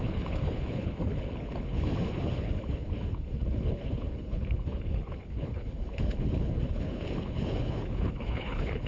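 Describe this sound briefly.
Mountain bike rattling and jolting down a loose rocky trail, with heavy wind buffeting on the handlebar-mounted action camera's microphone.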